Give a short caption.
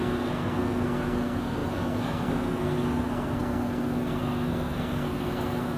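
Steady drone of running machinery, a constant low hum of held tones over a wash of mechanical noise.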